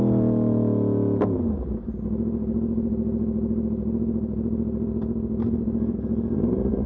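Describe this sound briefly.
Yamaha YZF-R1's crossplane inline-four through an Arrow Pro race exhaust, ridden at low speed in traffic.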